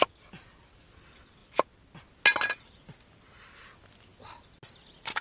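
Heavy knife chopping an onion on a thick wooden chopping block: a few sharp, separate chops, one about two and a half seconds in with a brief metallic ring.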